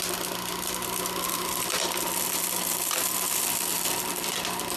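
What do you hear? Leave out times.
Black & Decker 4.8 V cordless carpet sweeper's small motor humming steadily as it is pushed back and forth over carpet. The brush scrapes, swelling and fading with each stroke, and it picks up loose dirt and crumbs with a few sharp clicks and rattles of debris.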